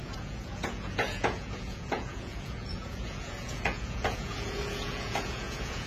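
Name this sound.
chopping block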